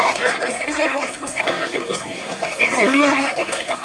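Several people talking at once: indistinct, overlapping chatter of a small gathering.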